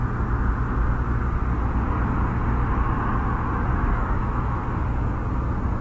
Sounds of the Night - 2, Malvern, UK
This recording starts at 2 am on a busy night with workmen removing the stage after a show, traffic, dogs, voices, muntjac, trucks, jets and alarms. The mics are on the roof again facing east into the wind towards the Severn Valley with the slope of the land and the breeze bringing the sounds up from below. Recorded in real time by laying the mics on the roof which is angled at 45 degrees. This seems to exaggerate the stereo image and boost the audio maybe by adding reflected sound. The red marker on the map is on the area where most of the sounds originate.
MixPre 6 II with 2 Sennheiser MKH 8020s in a home made wind jammer.
Worcestershire, England, United Kingdom